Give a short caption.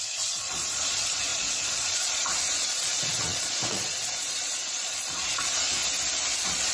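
Garlic-and-salt paste sizzling steadily in hot oil in an aluminium saucepan while a wooden spoon stirs it.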